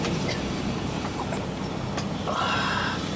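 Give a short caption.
Diesel express railcar heard from inside the carriage, its engine running with a steady low hum as the train rolls to a stop at the platform.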